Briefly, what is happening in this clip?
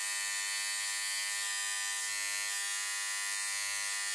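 A fossil-preparation scribe buzzing steadily as its vibrating needle chips shale matrix away from a trilobite.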